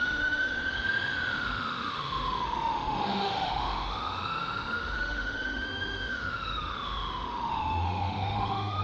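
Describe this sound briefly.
Fire engine's Federal Q2B mechanical siren wailing.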